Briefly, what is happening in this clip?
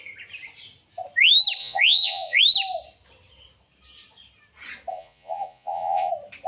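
Hill myna calling.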